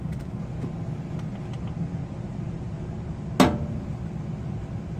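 A single sharp click-knock, about three and a half seconds in, as a small clip-on light is fastened to the raised plastic lid of a top-load washing machine, with a few faint handling clicks before it. A steady low hum runs underneath.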